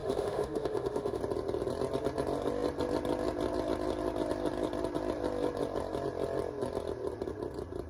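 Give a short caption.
Nissan 90 outboard motor with its cover off, running on choke after two years unused.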